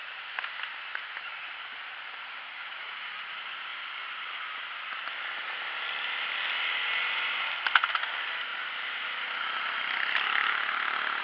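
Yamaha Sniper 150 motorcycle underway, heard from an on-bike camera as a steady rush of wind and road noise mixed with the bike's mechanical running noise. The rush swells from about five and a half seconds in, with a sharp click about seven and a half seconds in.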